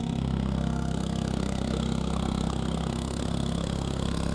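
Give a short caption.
Small engine running steadily at a constant speed, with an even, rapid pulse.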